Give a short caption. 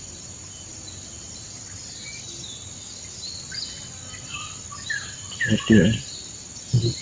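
Rural outdoor ambience: a steady high insect drone with scattered short bird chirps.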